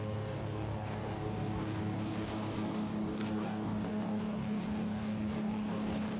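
Loud, steady low drone from a cruise ship, several fixed low tones held without a break.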